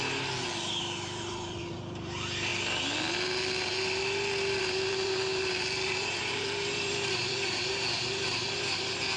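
Angle grinder with a hoof-trimming disc running and grinding down the horn of a cow's overgrown claw. Its whine drops away about two and a half seconds in and spins back up, and over the last few seconds the pitch wobbles up and down repeatedly.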